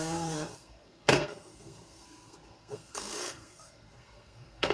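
A brief drawn-out vocal hum, then a whiteboard marker drawing on the board: a short scratchy rubbing of the tip and two sharp taps against the board.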